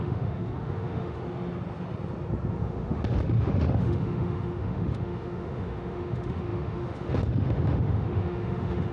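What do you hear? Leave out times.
Japanese star mine fireworks barrage: volleys of aerial shells bursting.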